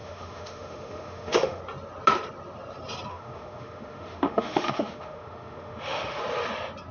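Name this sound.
rice paddle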